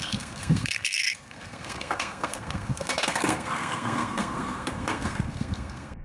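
Skateboard rolling on a concrete driveway, the wheels making a steady rumble, with several sharp clacks of the board against the concrete spread through the clip.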